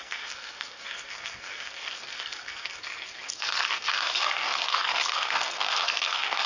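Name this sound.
campfire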